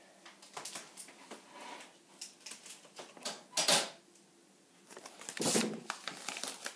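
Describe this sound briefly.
Paper booklet rustling and crinkling as it is handled and folded.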